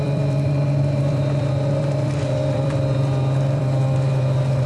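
Krysteline K500 Imploder glass-processing machine running: a loud, steady mechanical hum with a low drone and several constant higher tones.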